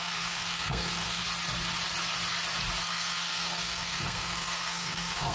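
Seasoned vegetables frying in hot avocado oil in a pan, a steady sizzle. A short knock comes about half a second in and a brief louder sound near the end.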